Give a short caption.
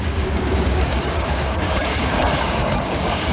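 A diesel-hauled passenger train passing close by at speed.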